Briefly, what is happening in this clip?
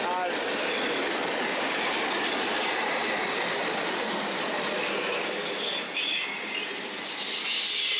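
Freight cars of a Norfolk Southern mixed freight train rolling past close by: a loud, steady rumble of steel wheels on rail, with brief high-pitched wheel squeals.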